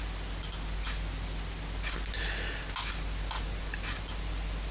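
Computer mouse clicking a handful of times at irregular intervals, the loudest click about three seconds in, over a low steady hum.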